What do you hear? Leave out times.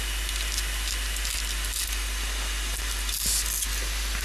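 Steady low hiss with scattered faint clicks and short rustles as gloved hands press and hold a 3D-printed part on a cutting mat.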